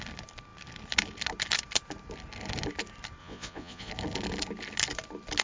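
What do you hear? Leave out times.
Small screws being driven by hand into a plastic salt-gun housing with a screwdriver: scattered light clicks, ticks and scratches of the driver tip and plastic parts, in short spells with pauses between. A faint steady high tone hangs underneath throughout.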